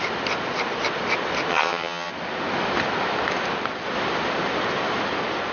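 Wooden pepper mill being twisted by hand over raw chicken, grinding in a quick run of small clicks, with one sharp knock about one and a half seconds in.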